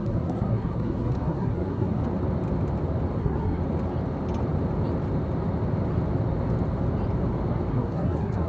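Steady road noise heard from inside a car cruising at motorway speed: the even rumble of tyres and engine, with no change in pitch or level.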